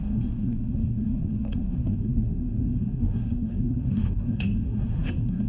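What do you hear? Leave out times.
Scattered light metallic clinks and knocks from a wind-up cymbal monkey toy being handled, its small brass cymbals tapping, over a steady low drone.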